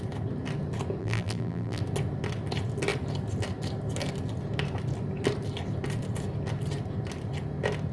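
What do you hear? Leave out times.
Raw, uncooked basmati rice grains being chewed close to the microphone: a dense run of sharp, irregular crunches and crackles, over a steady low hum.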